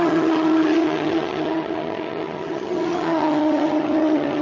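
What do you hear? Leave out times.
BMW 3.0 CSL Group 2 race cars' 3.2-litre straight-six engines passing at full speed several times, the pitch climbing under acceleration and dropping sharply at gear changes and as the cars go by.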